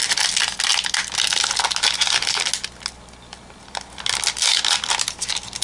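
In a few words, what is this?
card pack wrapper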